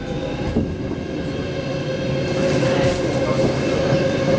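Stockholm Metro C6 train running past a station platform: wheels rumbling on the rails under a steady motor whine that grows louder from about halfway through.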